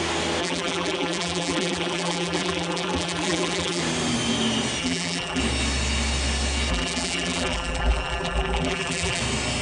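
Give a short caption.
Skilsaw table saw running steadily and ripping glued wood panel strips lengthwise.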